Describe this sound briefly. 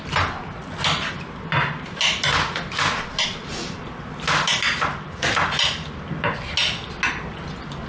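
A metal spoon clinking and scraping against a glass baking dish as diced raw fish in lime juice is stirred, with knives tapping on cutting boards as vegetables are diced.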